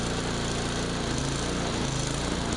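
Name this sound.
snowblower engine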